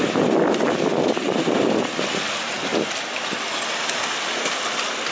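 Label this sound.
wind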